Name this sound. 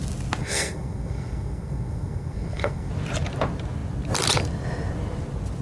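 camera shutter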